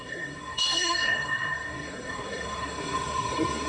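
Station bell struck once about a second in, ringing out and fading over about a second, the signal for the train's departure. Under it run a steady high tone and the low rumble of the waiting passenger train.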